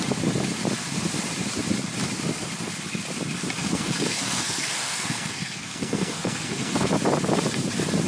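Wind buffeting the microphone of a camera carried on skis, a gusting rumble that gets louder near the end, over the hiss of skis sliding on packed snow.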